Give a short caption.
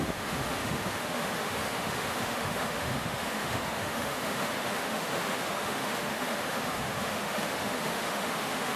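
Rushing river water flowing over shallow riffles, a steady rush of noise.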